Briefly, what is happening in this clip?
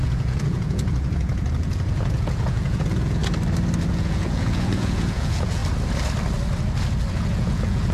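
ATV engine running under way, its pitch rising and falling with the throttle, over a steady rushing noise.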